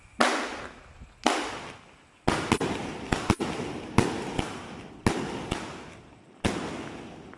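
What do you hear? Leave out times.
A 1.5-inch, 88-shot consumer fireworks cake firing.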